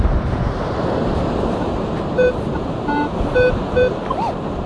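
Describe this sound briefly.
Metal detector sounding target tones as its coil passes over a dug hole in the sand: a few short beeps, a brief chirp.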